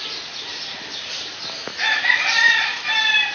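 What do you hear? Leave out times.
Chickens clucking and a rooster crowing, in several separate calls.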